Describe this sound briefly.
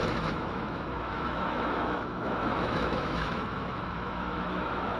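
Two-stage gas snowblower running and clearing snow.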